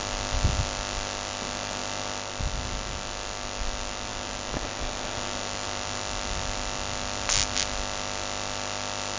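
Steady electrical mains hum and hiss, with a few faint low bumps and two quick sharp clicks near the end.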